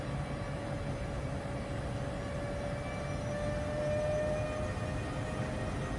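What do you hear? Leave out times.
Electric locomotive pulling a train slowly away, its traction motors giving a whine that rises steadily in pitch as it gathers speed, over a low rumble of the moving train.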